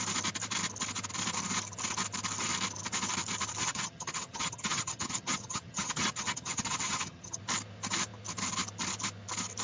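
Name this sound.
keyboard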